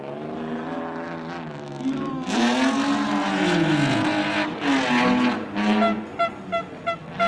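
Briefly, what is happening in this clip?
Race car engines on a dirt oval, revving hard and falling away again and again as the cars slide through the corners.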